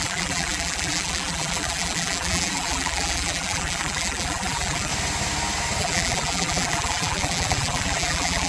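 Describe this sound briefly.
Large band sawmill running steadily as its blade saws teak wood on the carriage, a continuous loud machine drone.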